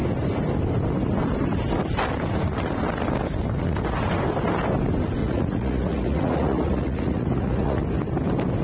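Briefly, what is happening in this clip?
Wind buffeting the microphone over the low, steady rumble of a vehicle travelling along a road.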